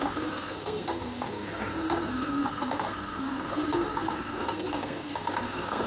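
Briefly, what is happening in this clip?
CNC-driven airbrush spraying with a steady high hiss of compressed air.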